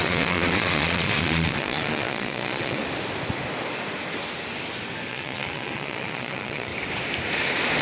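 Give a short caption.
Ocean surf breaking and washing up a sandy beach, with wind buffeting the microphone.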